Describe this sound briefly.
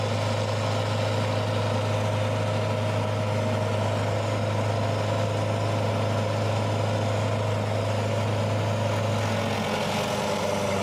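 Rayco diesel stump grinder running hard with its cutter wheel chewing into a palm stump. The engine note is steady, shifting briefly a few times as the cutter bites.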